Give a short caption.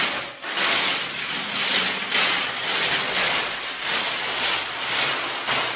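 Brown paper wrapping being pulled off wooden ceiling beams and crumpled by hand.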